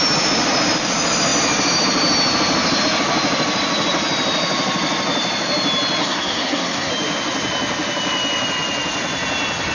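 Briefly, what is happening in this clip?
Turbine helicopter idling on the ground with its rotor turning: a loud rush of turbine and rotor noise. Several whines fall steadily in pitch as the engines wind down.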